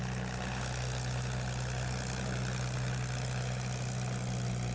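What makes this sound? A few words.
aircraft engine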